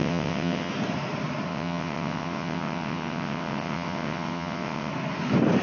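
Steady rushing of a 2007 Ford Taurus's air-conditioning blower running, heard inside the cabin, with a brief thump near the end.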